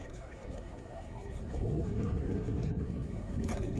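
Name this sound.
motorboat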